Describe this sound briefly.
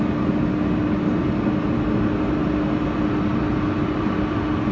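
Cabin noise of an Airbus A330-300 climbing just after takeoff: a steady rush of engines and airflow under a constant hum.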